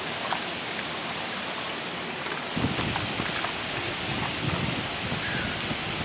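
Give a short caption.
Outdoor background: a steady, even hiss.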